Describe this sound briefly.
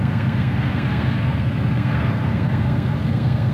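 Union Pacific EMD SD70AH diesel-electric locomotive approaching and passing at the head of a train of auto-rack cars.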